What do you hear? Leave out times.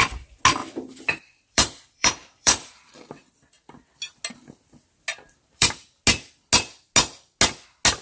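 Hammer striking a steel reinforcing bar laid on a wooden block, in sharp metallic blows.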